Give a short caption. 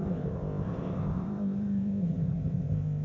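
Oval racing car's engine heard from inside the car, loud over road and wind noise.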